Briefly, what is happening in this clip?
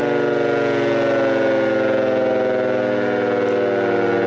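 Gents 4 hp WW2 air raid siren winding down after a quick burst of power: one loud, steady siren tone falling slowly in pitch as the rotor coasts.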